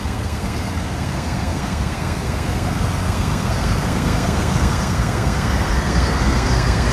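Steady low engine and road rumble of a motorbike riding in dense city traffic, with cars and trucks running close alongside.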